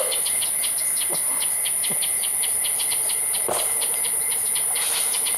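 Insects chirping in a steady, even rhythm of about six short high pulses a second, like a cricket chorus. About halfway through there is a single sharp knock.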